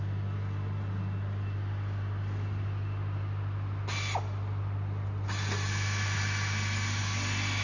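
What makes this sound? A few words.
air wrench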